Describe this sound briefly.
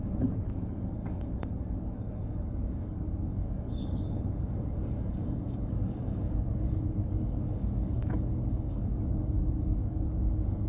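Steady low rumble of street traffic, with a few short knocks.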